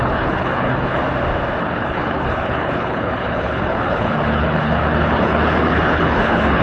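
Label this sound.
outdoor ambience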